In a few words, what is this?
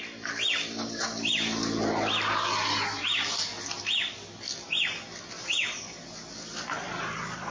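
bird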